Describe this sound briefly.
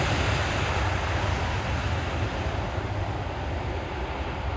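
Boeing 737-800's CFM56 turbofan jet engines on a landing. A high whine slides down in pitch as the airliner passes.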